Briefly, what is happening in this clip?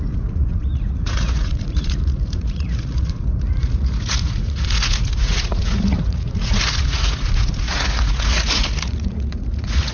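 Dry fallen leaves crunching and rustling as they are trodden on, in irregular bursts.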